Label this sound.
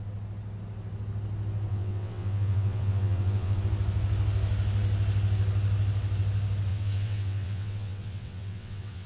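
diesel locomotive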